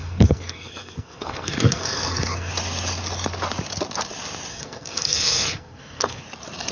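Kick scooter being handled on loose gravel and dirt: scraping and crunching, with a sharp knock less than half a second in and a few lighter clicks later.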